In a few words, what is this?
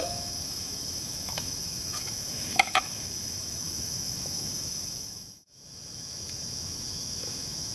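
insects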